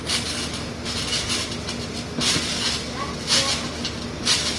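Kids bouncing on a backyard trampoline: a swish about once a second over a faint steady hum.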